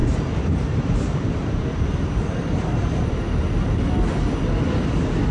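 Inside a moving R46 subway car: the steady rumble of the wheels and running gear on the rails, with a few light knocks.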